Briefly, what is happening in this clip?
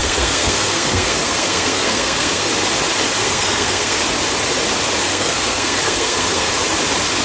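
Waterfall splashing down a rock face: a steady, even hiss of falling water.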